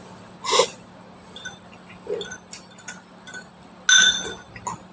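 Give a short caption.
Eating noodles from a bowl with a spoon.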